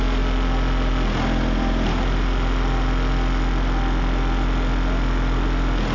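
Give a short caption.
Car-audio subwoofers in an SPL competition vehicle playing a loud, sustained deep bass tone, heard from outside the closed vehicle.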